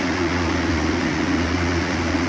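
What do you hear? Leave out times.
Light truck's engine droning steadily as it ploughs through deep floodwater, with the steady rush and splash of muddy water pushed aside by its wheels.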